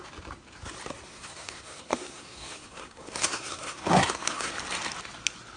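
Soft handling of a small white cardboard gift box: light taps and paper rustling, with a louder scraping rustle about three to four seconds in as the box lid is worked open.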